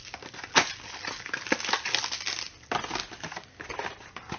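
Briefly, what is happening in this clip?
Trading-card pack wrappers being torn open and crinkled by hand, in irregular crackles and rustles.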